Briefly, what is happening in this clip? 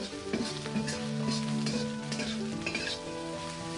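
A metal ladle scraping and striking against a black steel wok as egg fried rice is stir-fried, over the sizzle of the rice frying. The strokes come quick and close together.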